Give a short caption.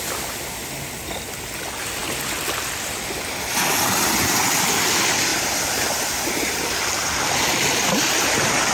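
Small ocean waves breaking and washing up the beach.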